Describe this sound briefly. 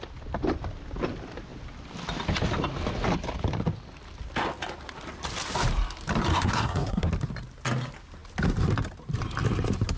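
Rubbish being rummaged through in a plastic wheelie bin: plastic bags rustling and drink cans and glass bottles knocking and clattering in irregular bursts, as cans and bottles are pulled out and added to a boot-load of empties.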